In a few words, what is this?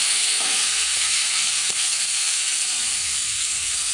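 frying food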